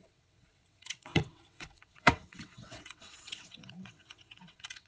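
Crafting handling noise: a few sharp knocks, the loudest about two seconds in, as a hot glue gun is set down, then light crinkling and tapping of folded paper being pressed into place.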